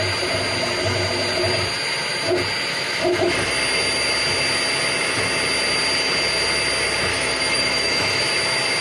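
FDM 3D printer at work: the print head's stepper motors hum in shifting pitched tones as they move, over a steady whir of cooling fans. Two short, louder blips come about two and three seconds in, after which the motor tones settle into a steadier pattern.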